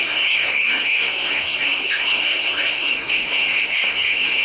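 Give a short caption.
A steady background chorus of rapid, high-pitched chirping that goes on without a break.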